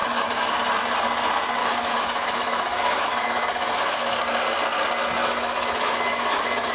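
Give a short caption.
Vintage Deluxe Reading Battlewagon B-400 toy battleship's battery-powered mechanism running.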